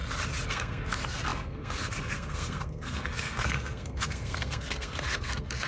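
Thick, crayon-coated painting paper crinkling and rustling as it is rolled up and squeezed between the hands to wrinkle it, with irregular small crackles.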